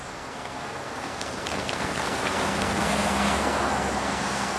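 A motor vehicle passing close by: a steady noise with a low hum that grows louder from about one and a half seconds in and peaks in the second half.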